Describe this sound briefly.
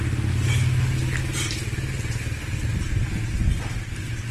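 Street traffic.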